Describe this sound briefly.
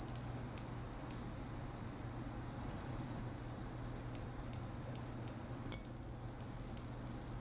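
Homemade single-transistor flyback driver running a CRT at about 5,000 to 6,000 volts, giving a steady high-pitched squeal that the builder can't get to stop. Faint clicks sound now and then over the squeal.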